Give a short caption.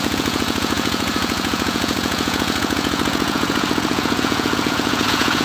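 Engine of a homemade circular sawmill running steadily with a rapid knocking beat as it drives the circular saw blade.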